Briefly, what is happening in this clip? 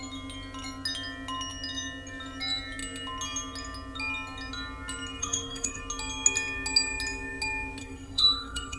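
Handheld chimes, among them a wooden tube chime, swayed gently to give a continuous shimmer of overlapping, tinkling bell-like tones. A steady low hum sounds underneath.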